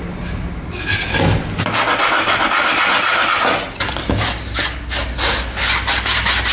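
Steel hand tool scraping and shaving a wooden board while a groove is cut into it: a quick run of rubbing strokes from about half a second in, then slower, separate strokes.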